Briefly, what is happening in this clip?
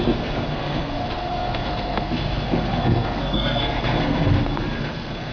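Kone elevator car running on its descent: a steady low rumble of the ride.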